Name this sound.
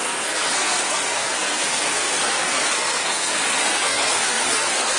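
rushing noise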